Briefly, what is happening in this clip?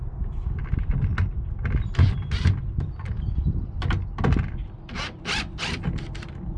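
Cordless DeWalt impact driver backing out hinge screws from a wooden cabinet door in short runs.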